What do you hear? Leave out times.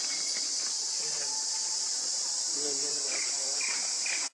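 Steady high-pitched drone of a chorus of insects.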